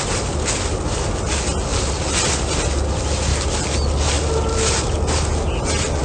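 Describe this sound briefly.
Plastic bag crinkling and rustling in a steady run of small crackles as dry groundbait is wetted with lake water and kneaded by hand, over a low steady rumble.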